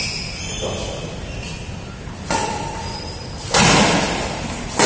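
Badminton rackets striking a shuttlecock in a doubles rally: a softer hit about two and a half seconds in, then two loud, sharp cracks about a second apart near the end, each echoing around the hall.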